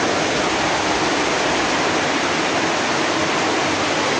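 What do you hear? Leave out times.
Torrential monsoon rain drumming steadily on corrugated metal roofing, with water streaming off the roof edges.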